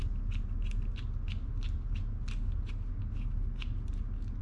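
Precision screwdriver turning a small screw into the side plate of a baitcasting reel, with a light click at each twist, about three a second, until the screw is snug near the end. A steady low hum runs underneath.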